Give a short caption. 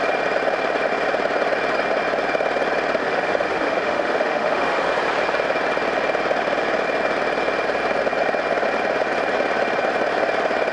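Small engine running steadily at constant speed with a rattling, knocking quality, heard from the vehicle it drives as it travels along the road.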